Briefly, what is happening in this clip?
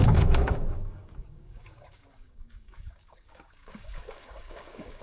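Utility vehicle engine idling.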